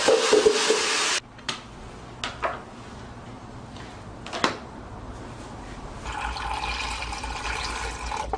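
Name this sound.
running water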